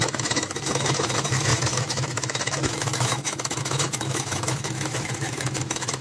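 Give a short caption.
Hand beater whipping coffee, sugar and hot water in a glass bowl, its wires clicking rapidly and evenly against the glass. This is the mixture being beaten into a thick, creamy whipped-coffee foam.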